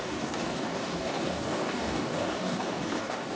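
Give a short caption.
Gauge 1 model trains running past on the track: a steady rolling of wheels on rails.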